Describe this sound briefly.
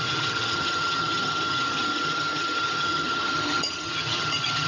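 A steady whir.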